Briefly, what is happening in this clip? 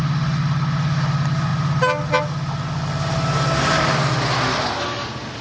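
WDP-4D diesel locomotive's EMD two-stroke V16 engine running past at speed with a deep steady drone.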